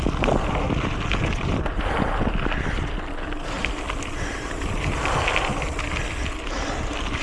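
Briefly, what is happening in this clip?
Wind buffeting the microphone of a bike-mounted action camera while riding a mountain bike, with tyre noise and frequent knocks and rattles from the bike over rough ground.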